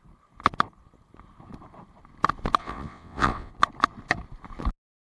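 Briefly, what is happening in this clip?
Water splashing in a string of sharp bursts as a big hooked brown trout thrashes at the surface in shallow water near the bank while it is being netted.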